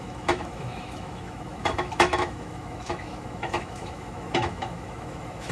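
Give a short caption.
Kitchen clatter of serving utensils and food containers being handled: scattered sharp clicks and taps.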